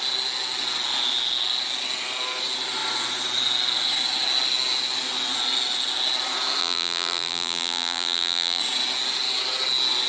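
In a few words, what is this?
wall sander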